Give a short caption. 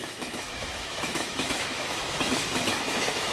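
Long container freight train running past at speed, its wheels clattering rhythmically over the rail joints in the loud, fast clickety-clack of jointed track.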